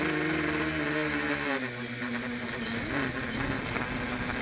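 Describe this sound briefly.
Homebuilt quadcopter's electric motors and propellers, heard from the camera on the craft, with a hiss of wind and vibration.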